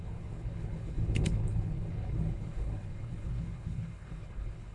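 Steady low rumbling noise, with two brief sharp clicks about one and a half seconds in.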